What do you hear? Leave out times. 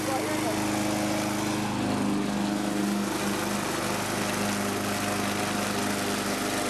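Murray walk-behind rotary lawnmower's 4.5 hp Briggs & Stratton Quantum XTE single-cylinder engine running steadily as the mower is pushed through grass, cutting.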